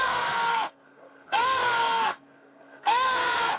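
A man making loud wordless wailing cries, three long calls of just under a second each, at a steady pitch that drops off at the end of each.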